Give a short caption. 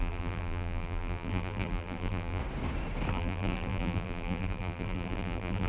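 Motor scooter being ridden at road speed: heavy wind rush on the microphone over the engine's running.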